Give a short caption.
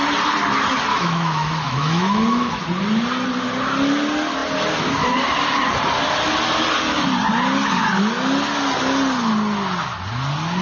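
An off-road Corvette's engine revving up and down over and over as it spins its rear tires in donuts, with the tires squealing and skidding on the asphalt throughout.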